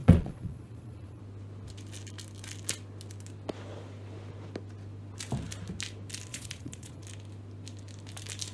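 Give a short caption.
Cats swatting at a dangled toy mouse: crinkly rustling and light scattered taps.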